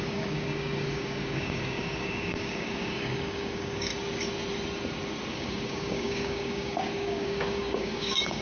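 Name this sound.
wrench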